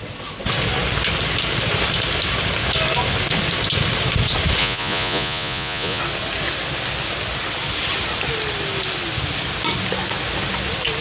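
Busraq dough pieces frying in hot oil in a wide metal pan, a steady sizzle with crackling that starts about half a second in and is busiest over the next few seconds. A few sharp clicks of a metal skimmer against the pan come later, the loudest about nine and a half seconds in.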